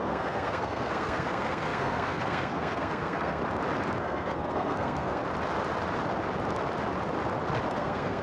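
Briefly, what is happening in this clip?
Wind rushing over the microphone on a moving motorcycle, a steady loud roar mixed with the motorcycle's running engine and road noise.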